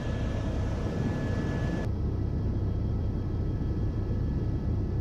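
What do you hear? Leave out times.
Helicopter in flight heard from inside the cabin: a loud, steady low rotor drone with a thin high whine over it. The tone changes abruptly a few times.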